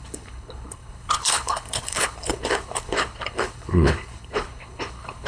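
Tortilla chips being crunched and chewed close to the microphone, a run of sharp crisp crunches, with a brief hum from the eater about three and a half seconds in.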